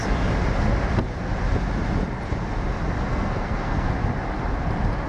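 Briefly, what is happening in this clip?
Steady road and wind noise inside a vehicle driving at highway speed: a continuous low rumble with wind rushing past the open side vent window.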